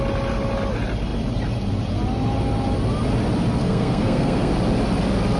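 Bucket truck being driven, its engine and road noise heard from inside the cab as a loud, steady drone.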